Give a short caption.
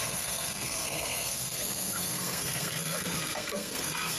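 Tap water running hard into a metal pot in the sink while a hand swirls and rinses raw blue crabs.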